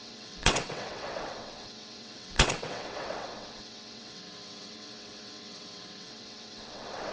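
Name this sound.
gunshot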